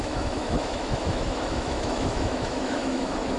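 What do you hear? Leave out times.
Off-road vehicle engine running at a steady pitch while travelling over rough trail, with uneven low thumps and rumble underneath.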